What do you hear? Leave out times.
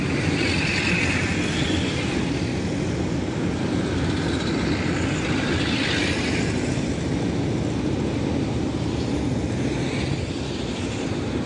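An LRTA Class 1200 light-rail train runs across an elevated concrete viaduct, a steady rumble mixed with surrounding city traffic noise.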